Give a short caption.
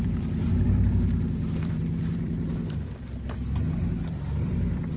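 Pickup truck engine running under load as it tows a wrecked Subaru Outback across a grass field, its note rising and falling.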